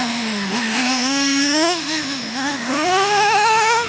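Radio-controlled car's small engine running and revving, its pitch steady for about a second, then rising and falling twice as the throttle is worked.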